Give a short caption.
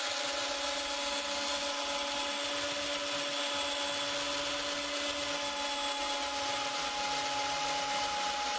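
Cordless drill running continuously, spinning a spool on a long rod, with a steady motor whine.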